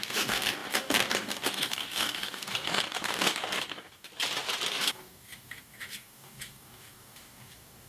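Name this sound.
masking paper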